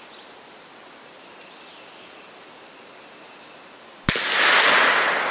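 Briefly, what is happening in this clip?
A shotgun slug shot heard from the target end, 100 yards downrange.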